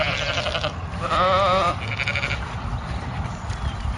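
Zwartbles ewes bleating, calling for their evening feed. A quavering bleat fades out about a second in, a second follows at once, and a fainter, more distant one comes just after two seconds.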